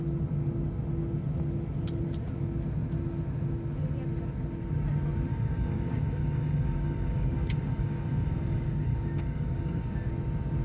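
Steady low rumble inside an Airbus A319 cabin on the apron after landing, from the idling engines, with a pulsing hum over it. Near the end the hum starts to fall in pitch.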